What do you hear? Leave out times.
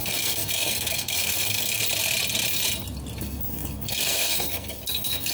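Manual chain hoist hung from a steel tripod being worked hand over hand.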